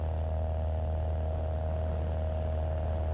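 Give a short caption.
Cessna 172SP's four-cylinder Lycoming IO-360 engine and propeller droning steadily in flight, heard from inside the cabin.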